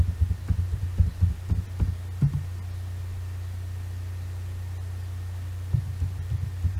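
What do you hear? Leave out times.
Keyboard typing heard as bursts of quick, muffled low thumps, in three spells, over a steady low electrical hum.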